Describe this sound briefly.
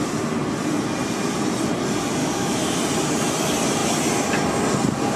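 Kintetsu 6620-series electric train pulling out of the station: a steady rumble that grows slowly louder.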